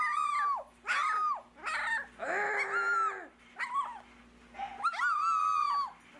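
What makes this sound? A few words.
puppy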